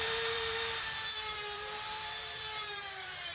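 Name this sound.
angle grinder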